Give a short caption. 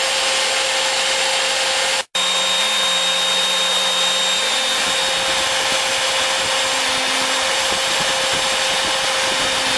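Spindle of a home-made CNC router running at steady speed, a constant whine over a noisy rush as it mills holes in a wooden board.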